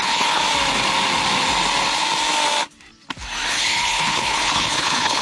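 Parkside 20 V cordless chainsaw running flat out with a steady high whine; it stops about three seconds in and starts again half a second later, spinning back up to speed.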